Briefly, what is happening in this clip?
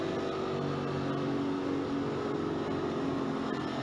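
Wood sawdust machine running under load: its electric motor and rotating blades grind wood into sawdust with a steady, loud noise.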